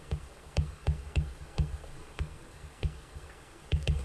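Stylus tip tapping and clicking on a tablet's glass screen while writing a word by hand: about a dozen quiet, irregularly spaced clicks, with a quick pair near the end.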